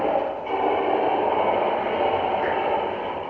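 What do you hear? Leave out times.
A steady rushing rumble of background noise.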